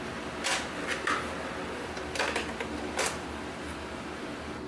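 HP DeskJet 4255e all-in-one printer's document feeder and scanner mechanism clicking and clacking several times, irregularly, over a faint steady motor hum while it scans a two-page batch.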